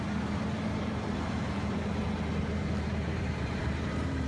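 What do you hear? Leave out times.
Caterpillar mining haul truck's big diesel engine running as the truck drives past close by: a loud, steady, deep engine drone.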